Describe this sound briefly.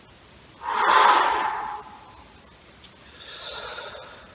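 A man breathing audibly through a slow breathing exercise.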